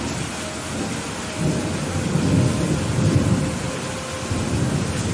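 Steady rain hiss with a low rumble of thunder that swells about a second in, peaks near the middle and dies away toward the end.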